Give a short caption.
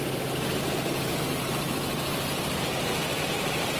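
Tour helicopter in cruising flight, heard from inside the cabin: a steady, even drone of engine and rotor with a low hum.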